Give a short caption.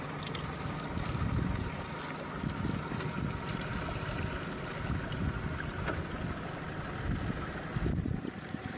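Yamaha outboard motor on a small aluminium boat running steadily under way, a constant hum, with gusts of wind buffeting the microphone.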